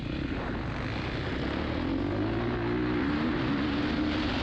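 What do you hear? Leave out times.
Motocross dirt bike engine revving hard under the rider, heard from a helmet camera. Its pitch climbs again and again as it pulls through the gears, with several short lulls where the throttle comes off.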